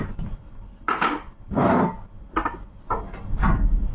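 Workbench handling noises while soldering gear is picked up and used: about five irregular scraping and knocking sounds, the loudest near the end.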